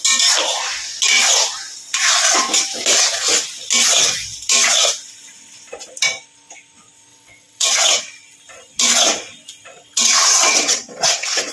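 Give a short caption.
Metal kitchen utensils scraping and clattering against cookware.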